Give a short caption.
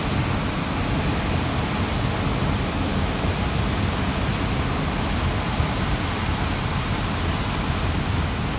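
Steady rushing roar of falling water from a waterfall, an even noise that holds without change.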